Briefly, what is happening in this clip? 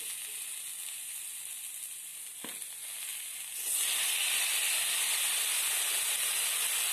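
Potatoes and cut yardlong beans (borboti) frying in hot oil in a kadai, a steady sizzle.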